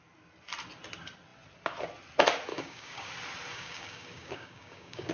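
Milk boiling up in a stainless steel kadhai, a steady fizzing hiss as the foam rises. A few sharp clicks come in the first couple of seconds.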